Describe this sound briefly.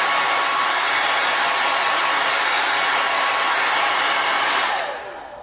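Airbrush spraying paint onto a wooden lure: hissing compressed air in bursts, broken by short gaps as the trigger is let off.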